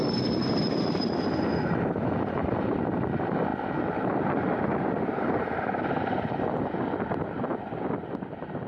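Sikorsky S-64E Air-Crane heavy-lift helicopter hovering while it refills through its snorkel hose: a loud, dense rush of rotor noise, with a thin high turbine whine that sinks slightly and drops out about one and a half seconds in. The noise eases off toward the end.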